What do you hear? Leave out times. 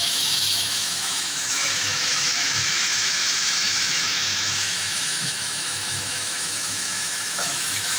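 Cubed raw potatoes, still wet from a salt-water dip, frying in hot oil in a nonstick wok with a faint, steady sizzle.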